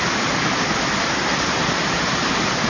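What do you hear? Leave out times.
Small woodland stream running and splashing over stones in a steady rush.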